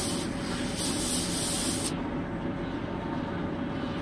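Airbrush spraying paint onto a balsa fishing lure: a steady hiss of air and paint that cuts off suddenly about two seconds in. A steady low rumble runs underneath.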